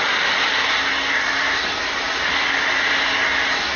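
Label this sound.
hair dryer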